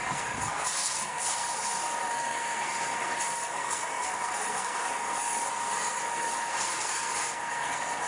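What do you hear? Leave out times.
Small upright belt sander running with a steady whine.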